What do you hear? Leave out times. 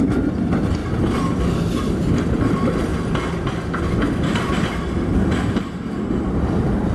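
SEPTA Kawasaki light-rail trolleys rolling on street track.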